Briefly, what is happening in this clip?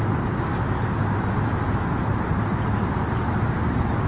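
Steady high chorus of singing insects, two unbroken thin tones, over a low steady hum and a wash of background noise.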